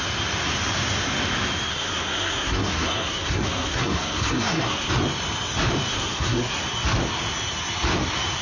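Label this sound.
jet engine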